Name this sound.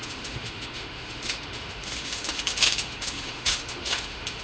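card pack wrapper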